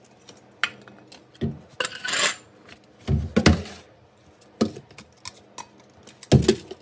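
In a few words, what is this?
plastic containers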